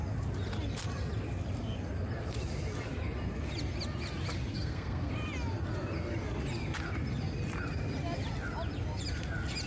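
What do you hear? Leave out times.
Many birds chirping and calling over a steady low rumble.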